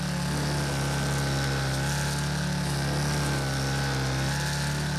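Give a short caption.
Echo SRM-3610T brushcutter engine running under load as its line head cuts tall grass, the pitch rising and falling with the throttle.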